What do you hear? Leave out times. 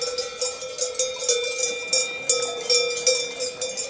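Cowbells on grazing cattle ringing without a break, several bells clanking unevenly as the cows move and graze.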